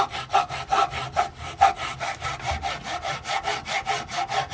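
Hacksaw cutting two thin wooden strips together at a 45-degree mitre in a homemade jig. The blade rasps back and forth in quick, even strokes, about five a second.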